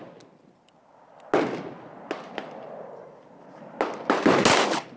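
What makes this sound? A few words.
pistol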